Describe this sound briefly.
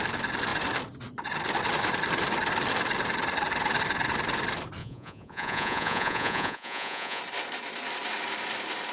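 A hand file scraping across a wooden knife handle in repeated strokes, with short pauses.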